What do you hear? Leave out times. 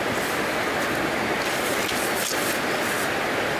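Steady rush of flowing river water, with short sharp clicks or splashes.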